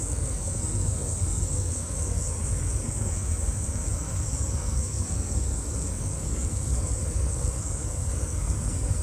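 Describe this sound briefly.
A steady, high, sizzling chorus of summer cicadas, over a low rumble.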